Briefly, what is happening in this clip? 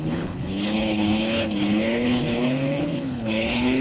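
BMW 330d straight-six diesel engine heard from inside the cabin, its revs rising and falling again and again under the throttle.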